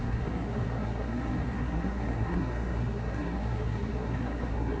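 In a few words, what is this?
motorcycle engine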